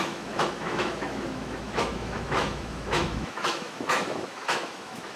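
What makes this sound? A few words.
knocking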